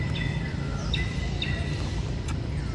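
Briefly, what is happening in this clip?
Outdoor ambience.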